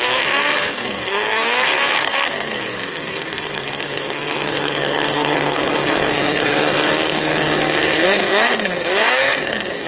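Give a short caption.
Miniature four-cylinder four-stroke petrol engine running at a steady speed.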